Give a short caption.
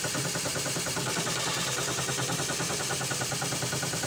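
Bench drill with a drum sander attachment running, its abrasive sleeve grinding against the curved inside edge of a wooden lyre frame.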